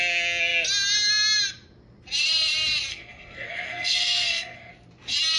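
Sheep bleating: about five bleats in a row, each about a second long.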